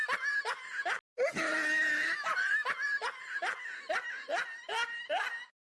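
High-pitched laughter in quick, repeated rising bursts of about three a second. It breaks off briefly about a second in, then resumes.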